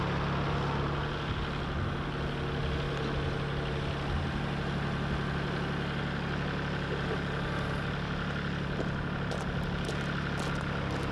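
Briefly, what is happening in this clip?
Compact tractor's engine running steadily as the tractor works, moving logs on its front-loader forks.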